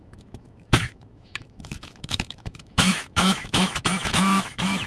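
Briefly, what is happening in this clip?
Braun MultiQuick hand blender run in short on-off pulses, its motor whirring in bursts as the blade chops peeled garlic cloves in a stainless steel cup, with knocks and scrapes of blade and cup between bursts.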